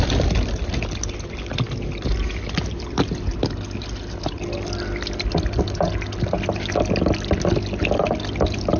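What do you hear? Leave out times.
Water trickling and splashing over stones in a small rock fountain.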